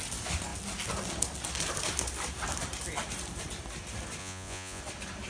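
A horse's hoofbeats on the sand footing of an indoor arena as it goes past close by, as irregular soft knocks.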